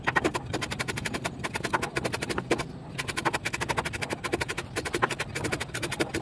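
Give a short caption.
Water sloshing as raw fish is rinsed by hand in a plastic basin.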